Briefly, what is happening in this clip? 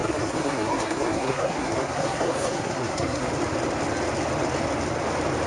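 Steady cabin drone of a Boeing 737-800 at cruise: jet engine and airflow noise heard from a window seat inside the cabin.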